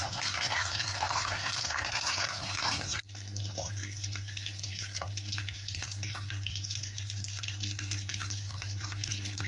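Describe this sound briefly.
Small electric fountain pump running with a steady low hum while water trickles and drips from several outlets into a shallow basin.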